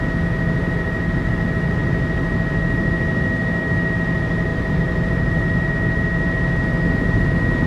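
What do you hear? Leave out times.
Tour helicopter in steady cruise, heard from inside the cabin: a constant rush of rotor and engine noise with a steady high whine over it.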